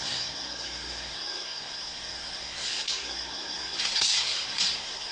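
Steady electrical hum and high whine from a sewer inspection camera rig, with three sharp clicks or knocks about three, four and four and a half seconds in as the push cable is pulled back.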